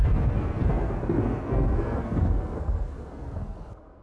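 A thunderclap: a sharp crack at the start, then a deep rumble over a steady hiss that fades and cuts off just before the end.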